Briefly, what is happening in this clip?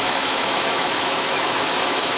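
Bread slices and slices of dry-cured pork neck sizzling steadily in margarine in a frying pan.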